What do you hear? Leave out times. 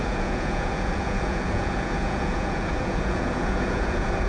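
Steady low rumble of an idling fire engine's diesel engine, with an even background noise.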